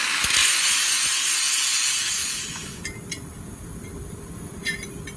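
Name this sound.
angle grinder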